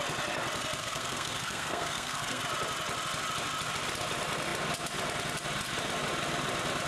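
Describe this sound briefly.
Freshly rebuilt Honda 4.5 hp single-cylinder four-stroke go-kart engine running steadily at idle on its first test run after the valves were lapped.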